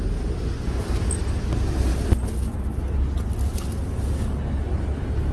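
Steady low outdoor background rumble, with a single sharp click about two seconds in.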